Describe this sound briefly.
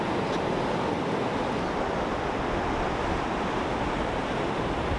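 Steady rush of breaking surf and wind, loud and unbroken.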